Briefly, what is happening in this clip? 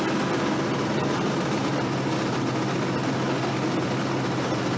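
Diesel engine and propeller of a Cessna 172 running steadily with an even drone and hum that do not change.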